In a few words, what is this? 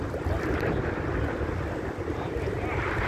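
wind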